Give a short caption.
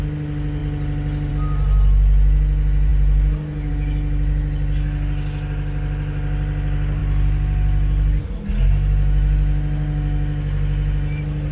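Wacker Neuson 75Z3 compact excavator's diesel engine running, heard from inside the cab. The engine swells and eases several times as the machine works its way onto a low-loader trailer.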